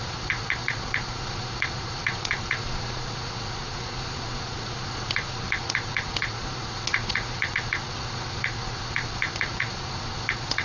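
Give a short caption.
Typing.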